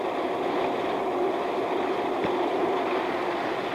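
Computer magnetic tape drive running, a steady whirring hum with a faint tick about two and a half seconds in.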